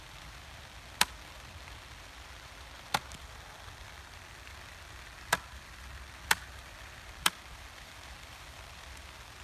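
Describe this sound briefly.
Corded electric stapler driving staples through plastic sheeting into a wooden 1x3 board.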